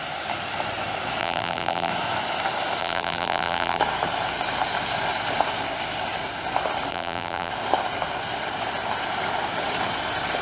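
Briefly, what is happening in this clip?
A 1986 Ford F150's 5.0-litre V8 running steadily at idle, with a few sharp clicks along the way.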